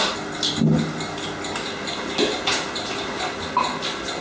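Kitchen handling sounds: a sharp clatter at the very start, a heavier knock just under a second in, then a few light clicks and taps as a bottle is handled and poured over a cooking pot.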